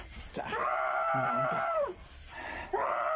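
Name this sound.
woman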